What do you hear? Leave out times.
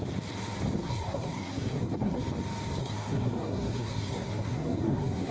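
HGMU-30 diesel locomotive running under power at the head of a moving passenger train, a steady engine drone mixed with rushing wind and wheel and running noise, heard from the open doorway of the coach right behind it.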